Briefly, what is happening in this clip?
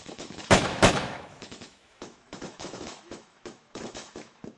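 Automatic gunfire in a night firefight.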